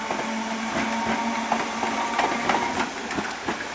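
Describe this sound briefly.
Merseyrail third-rail electric multiple unit passing over pointwork, its wheels clattering over rail joints and crossings with a steady hum underneath.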